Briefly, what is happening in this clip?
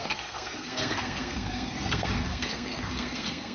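Water from a hose spraying into a pig pen, with pigs grunting and moving about in the pens.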